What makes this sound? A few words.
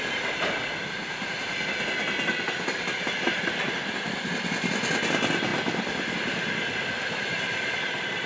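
freight train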